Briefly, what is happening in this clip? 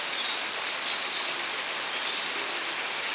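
Heavy rain pouring down steadily, an even, dense hiss that neither builds nor stops.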